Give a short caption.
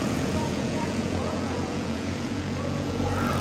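A pack of Senior Honda quarter midget race cars running laps on a small oval, their small single-cylinder Honda engines buzzing together.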